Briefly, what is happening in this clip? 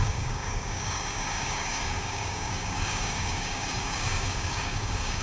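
F/A-18 jet engines running on a carrier flight deck.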